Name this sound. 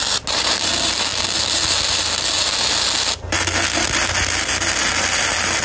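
welder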